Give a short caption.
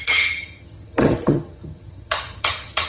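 A broken wooden drumstick tapping the metal housing of a Ubiquiti G4 Pro bullet camera. It starts with two ringing, cowbell-like knocks.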